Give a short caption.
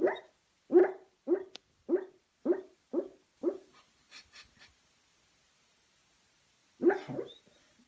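A beagle barking in its sleep while dreaming: a run of about ten short, low barks growing fainter.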